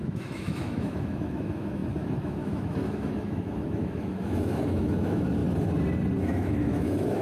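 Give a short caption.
Yamaha YBR's single-cylinder four-stroke engine running after being started with the new clutch switch connected, a sign the switch lets the starter work.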